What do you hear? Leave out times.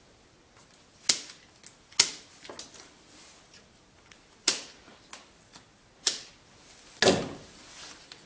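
Pruning shears snipping through willow rods.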